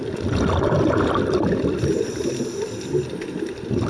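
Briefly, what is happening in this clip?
Scuba diver's breathing through a regulator, heard underwater: a faint hiss on each inhale.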